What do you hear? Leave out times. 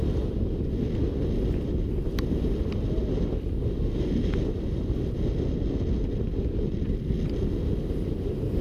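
Wind buffeting a helmet-mounted camera's microphone at speed on a mountain-bike descent: a loud, steady low rumble with tyre and trail noise underneath.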